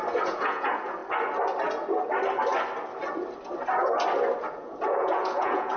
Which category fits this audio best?
Sound effects > Objects / House appliances